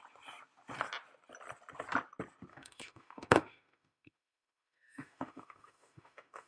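Handling noise: irregular rustling, rubbing and knocking as the camera and helmet are moved about, with one sharp knock about three seconds in and a short lull a little after.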